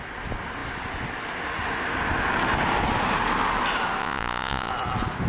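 Road traffic noise: a vehicle passing by, its noise swelling to its loudest about halfway through and then fading.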